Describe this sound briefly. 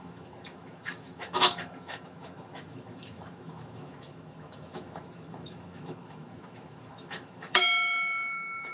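A metal spoon clicking and scraping against a pan while eating, with occasional sharp clicks.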